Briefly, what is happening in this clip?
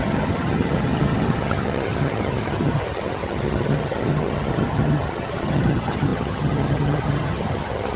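Shallow surf washing steadily over a sandy beach, with wind buffeting the microphone at times.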